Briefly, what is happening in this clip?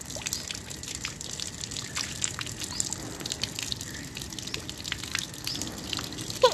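Water running from an outdoor wall tap and splashing over a mango held under the stream and onto a stone floor.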